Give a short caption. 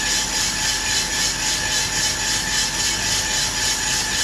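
Aillio Bullet R1 V2 coffee roaster running steadily mid-roast, beans tumbling in the turning drum, with a fine, even pulse.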